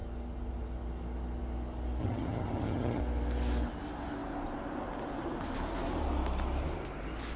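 Road traffic: a steady engine hum that stops about four seconds in, then the rush of a vehicle going by, swelling and fading, over a constant low rumble.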